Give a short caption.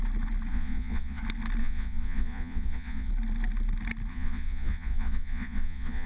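Loud, steady rolling noise of a mountain bike's knobby front tyre on a gravel dirt track, with the bike rattling over the surface, picked up by a camera mounted by the front wheel.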